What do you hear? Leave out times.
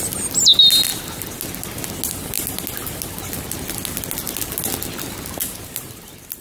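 Wood campfire crackling, with many sharp, irregular snaps over a soft steady hiss.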